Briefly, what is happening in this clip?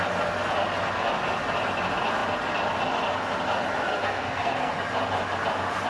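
Electric concrete pan mixer running, its paddles churning damp block material around the pan: a steady, dense churning noise over a low motor hum.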